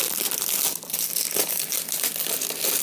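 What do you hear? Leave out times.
Plastic wrapping crinkling and tearing as a Blu-ray case is worked open, hard to open. It starts with faint handling.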